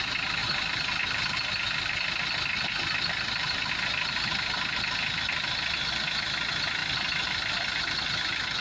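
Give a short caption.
Mitsubishi L200's 4D56 four-cylinder turbodiesel idling steadily with the hood open.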